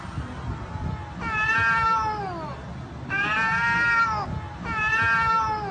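Cat yowling three times, each a drawn-out meow of about a second that arches and falls in pitch at the end.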